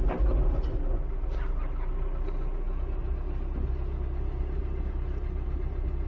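Loader tractor's engine running in a steady low rumble as the machine tips over a dirt mound, with a couple of sharp thumps in the first half-second.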